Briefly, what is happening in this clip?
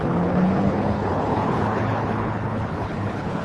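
A car driving past.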